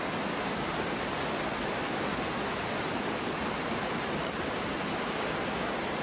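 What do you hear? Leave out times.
Small waterfall pouring over rock into a pool.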